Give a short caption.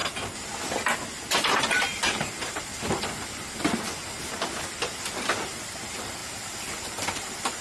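Irregular knocks, clatters and scrapes of bamboo being handled on a bamboo floor.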